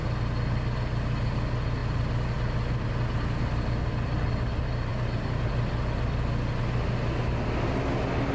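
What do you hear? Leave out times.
Diesel engine of a WhiteGMC cab-over garbage truck idling steadily, a deep even hum.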